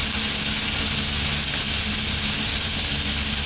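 Chicken breasts, salmon fillets and vegetables frying on a Blackstone flat-top griddle: a steady sizzle with a low steady hum underneath.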